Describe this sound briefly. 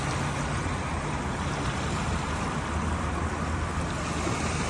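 Small waves washing steadily in over a shallow sandy beach, an even hiss of water. A low steady hum with a slightly wavering pitch runs underneath.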